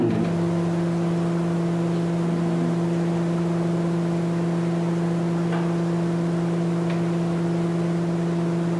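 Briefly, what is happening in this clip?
Steady electrical hum of several pitches.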